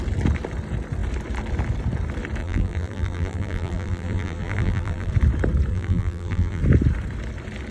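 Bicycle tyres rolling over a gravel track, a steady crackling crunch of stones with a low rumble of wind on the microphone; a louder bump about six and a half seconds in.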